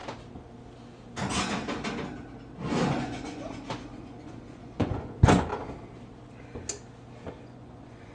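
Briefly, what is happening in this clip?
A cast iron baking dish is lifted off an electric stovetop and slid into an oven. Several short scrapes and rubs of the pan and the oven rack come first.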